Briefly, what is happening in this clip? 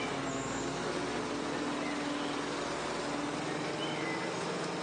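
Garbage truck's engine running steadily.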